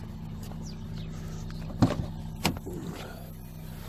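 Two sharp clicks of a hatchback's cargo-area fittings being handled, about two seconds in and again two-thirds of a second later, over a steady low hum.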